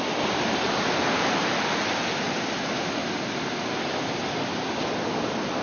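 Ocean surf breaking and washing up a sandy beach: a steady rush of waves that swells a little about half a second in.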